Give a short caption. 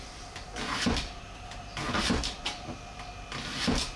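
Kitchen knife slicing through a leek and striking a wooden chopping board.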